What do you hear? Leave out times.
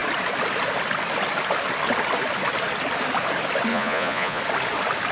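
Small stream flowing steadily over its bed: a continuous rush of running water.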